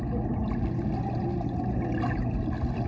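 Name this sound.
pool water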